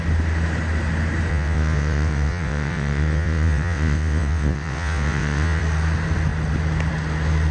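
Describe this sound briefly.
Isuzu Elf minibus's diesel engine working hard under load, loud, its pitch stepping up and down as it climbs.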